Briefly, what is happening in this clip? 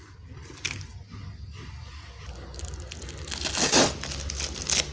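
A sealed plastic courier mailer being torn open by hand, the packaging ripping, crinkling and crackling in irregular bursts.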